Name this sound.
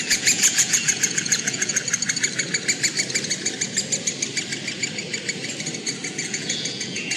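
bird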